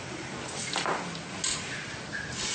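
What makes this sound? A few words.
milk squirting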